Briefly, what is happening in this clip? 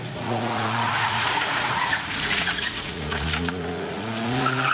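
Fiat Cinquecento rally car engine driven hard, its note climbing and falling back again and again as it accelerates, shifts and lifts off through the turns.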